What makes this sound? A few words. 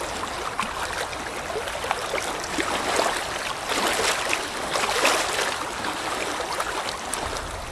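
water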